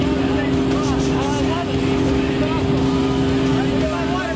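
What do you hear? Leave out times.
Engine and propeller of a small single-engine, high-wing jump plane droning steadily, heard loud inside the cabin during the climb.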